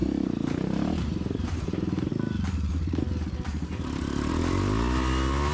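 Dirt bike engine running at low revs along a rough trail, with knocks and rattles from the bike. About four seconds in, an engine revs up and then drops back.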